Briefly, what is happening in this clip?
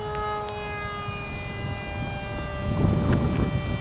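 Electric motor and 7x5 propeller of a foam RC model jet whining as it flies, running on a 3-cell pack.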